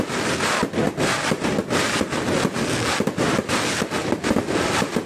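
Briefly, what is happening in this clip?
A batteria alla bolognese firework display: firecrackers bang in a rapid, unbroken rattle.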